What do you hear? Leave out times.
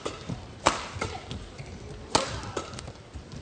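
Badminton rackets striking the shuttlecock in a doubles rally.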